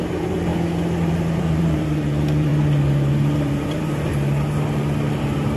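An off-road SUV's engine running steadily under load as it crawls up a muddy, rutted track, its pitch dropping a little about halfway through.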